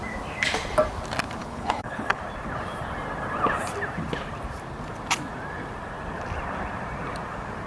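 Minigolf putters striking balls and balls knocking on the lanes and obstacles: a string of sharp, irregularly spaced clicks, the loudest cluster about half a second in and a single sharp click about five seconds in, over faint background noise.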